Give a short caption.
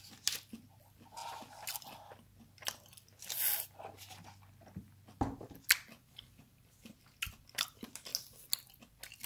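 Close-up chewing and crunching of crispy fried food, a breaded jalapeño cheese bite and crinkle-cut fries.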